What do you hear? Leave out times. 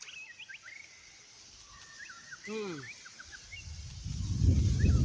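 Birds chirping with many short rising and falling notes.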